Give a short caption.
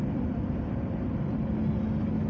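A car driving on a paved highway, heard from inside the cabin: steady engine hum and tyre noise.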